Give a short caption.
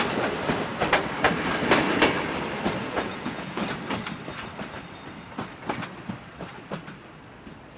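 CFR class 60 diesel-electric locomotive, with its Sulzer 12-cylinder engine, pulling a passenger train away under power: the engine is loud as it passes close.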